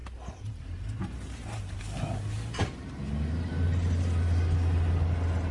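Vehicle engine running, a steady low hum that grows clearly louder about halfway through, with one sharp click just before the rise.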